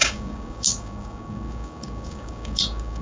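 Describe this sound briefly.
Snow crab being picked apart and eaten by hand.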